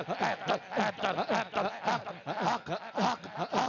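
A man chanting rhythmically into a microphone over a PA: short breathy syllables, each falling in pitch, repeated about four times a second.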